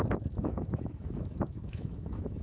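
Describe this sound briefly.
A PENN spinning reel working under heavy load during a fight with a big fish: irregular clicking and grinding from the reel over low rumbling wind and handling noise.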